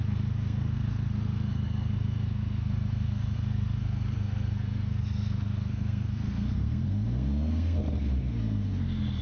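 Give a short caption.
Toyota Avanza's four-cylinder engine idling through an HKS Black Titanium large-can aftermarket muffler.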